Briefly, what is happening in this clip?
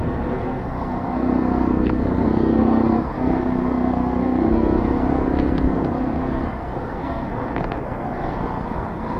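Dual-sport motorcycle engine running under way on a dirt track, its note shifting a little as the throttle changes, with steady wind rush on the microphone.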